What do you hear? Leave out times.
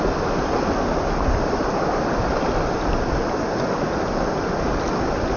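Steady rush of a shallow river flowing over riffles, with gusty wind buffeting the microphone.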